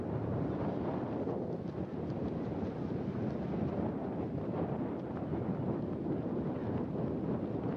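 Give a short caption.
Steady wind buffeting the camcorder's microphone, with surf washing in beneath it.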